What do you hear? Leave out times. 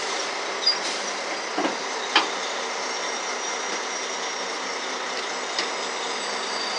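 Heavy tow truck's hydraulic wheel-lift working under a flatbed truck's rear wheels, over the tow truck's steady running noise. A thin, wavering high squeal and a series of sharp metal clanks.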